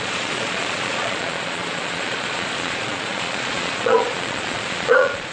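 Steady rushing noise of typhoon wind and rain, with a dog barking twice, once about three and a half seconds in and again about a second later.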